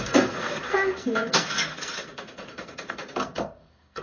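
Coins dropping through a kiddie ride's coin mechanism, a rapid run of metallic clinks and clicks that tails off near the end.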